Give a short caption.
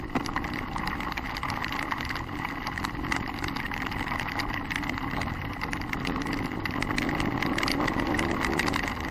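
Dirt bike engine running and revving under the rider on a rough trail, with steady rattling and knocking from the bumps, picked up close by the onboard camera.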